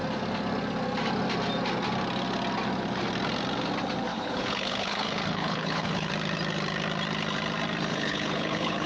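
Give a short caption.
A motor vehicle engine running steadily.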